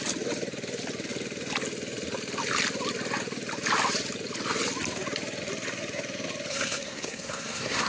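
Splashing and sloshing of feet and hands moving through shallow muddy water in a flooded paddy field, coming in irregular bursts every second or few.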